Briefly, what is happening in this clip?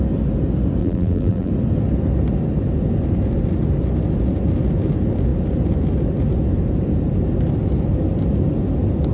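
Steady jet engine and airflow noise inside an airliner's passenger cabin, a dense low noise with a faint steady tone running through it.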